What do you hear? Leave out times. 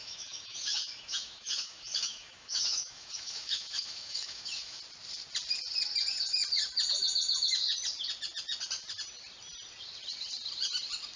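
Songbirds singing outdoors: many short high chirps and trills.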